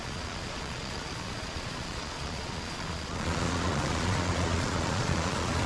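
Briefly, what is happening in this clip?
Steady rush of waterfall cascades.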